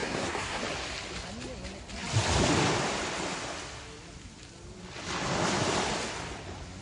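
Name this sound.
ocean waves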